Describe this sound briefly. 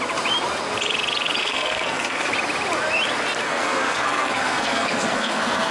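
Canary singing.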